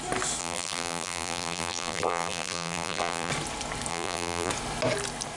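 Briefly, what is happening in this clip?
A spoon or ladle knocking and scraping in a pot of simmering chicken tinola as bok choy is stirred in, a run of sharp clinks with a few louder rustling splashes.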